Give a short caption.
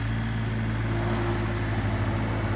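Komatsu PC35MR-2 mini excavator's diesel engine running steadily while the operator works the hydraulics, pressing the bucket down to lift the tracks off the ground.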